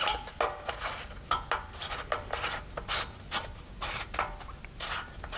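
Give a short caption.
Metal-braided Earl's hose and its fitting handled and lined up by hand on a fitting of an aluminium engine tank: irregular light metallic clicks and taps, some ringing briefly, with the braid rubbing.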